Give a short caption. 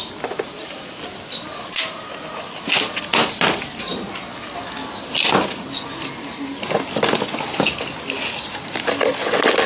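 Irregular sharp clicks and taps, several of them loud, with a light rustle between: a plastic bucket of live freshwater shrimp being handled with a blue mesh shrimp trap.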